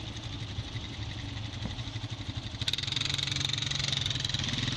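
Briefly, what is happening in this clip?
Honda Rancher 420 ATV engine running steadily while the quad rides a dirt trail, heard up close from the machine itself.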